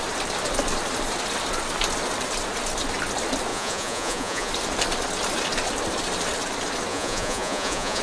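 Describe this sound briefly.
Steady rain pattering on a surface, with many small sharp drop ticks scattered through it.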